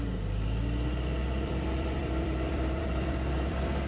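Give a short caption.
Sonalika DI-750 III RX tractor's diesel engine working hard as it drags a heavily loaded trolley through deep mud, its revs rising and falling.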